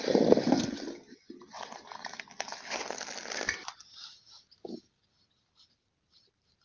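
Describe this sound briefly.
Olives being stirred and shifted by hand in a plastic crate: a dry rustling crunch of the fruit rubbing and rolling together. It comes in short bursts.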